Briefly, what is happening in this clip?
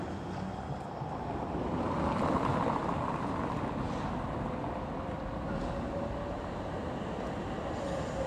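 A Leoliner low-floor tram running close past.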